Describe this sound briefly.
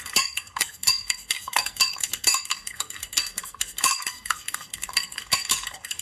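Metal fork beating eggs in a ceramic bowl: rapid, continuous clinking and scraping of the fork against the bowl.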